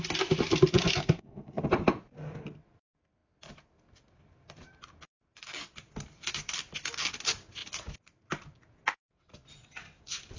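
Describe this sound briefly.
Downy Light scent beads poured from their bottle into a glass jar: a rattling hiss of small beads falling onto glass, in several pours with pauses between.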